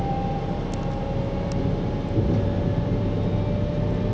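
Electric train running: a steady low rumble with two faint whining tones that drift slowly in pitch.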